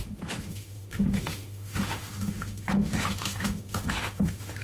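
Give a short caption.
Raw chicken breasts squished and turned by hand in an oily spice marinade in a bowl: irregular wet squelches and slaps.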